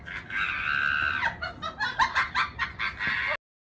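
Chicken sounds on the clip's soundtrack: rapid clucking, one held rooster-like crow about half a second in, then more fast clucks. The sound cuts off abruptly near the end.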